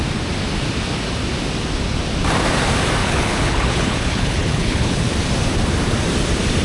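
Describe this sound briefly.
Pacific surf breaking and washing up the beach, with wind buffeting the microphone in a steady low rumble.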